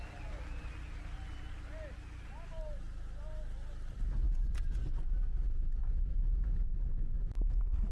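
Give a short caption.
Car driving on a rough gravel road, heard from inside the cabin.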